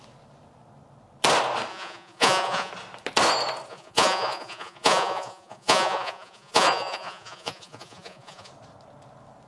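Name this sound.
gunshot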